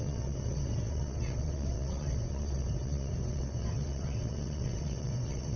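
A steady low hum with a constant hiss over it, with a few faint, brief voices in the distance.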